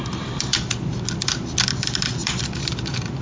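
Hard plastic toy parts of a Transformers Menasor figure clicking and tapping together in irregular small clicks as fingers work pieces into alignment, with one sharper click about two-thirds of the way through.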